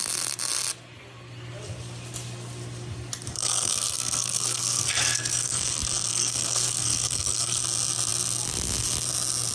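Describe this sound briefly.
Wire-feed (MIG) welding around steel weld nuts.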